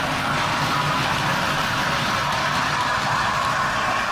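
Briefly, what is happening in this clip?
Model trains running on the layout's track.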